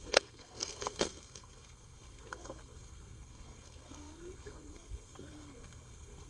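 Clear plastic tackle box of lures handled, with a few sharp plastic clicks and rattles in the first second and a half, then quieter handling of a soft-plastic lure. A low steady rumble of water and wind runs underneath.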